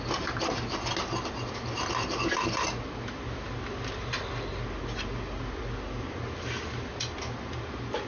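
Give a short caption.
Scattered light metallic clicks and clinks of small hand tools, such as needle-nose pliers, being handled against a circuit board and workbench.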